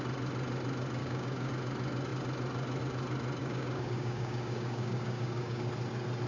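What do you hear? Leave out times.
Century 35mm film projector running in a carbon-arc projection booth: a steady mechanical running sound with a strong low hum. It changes character abruptly a few times as different parts of the machine come close.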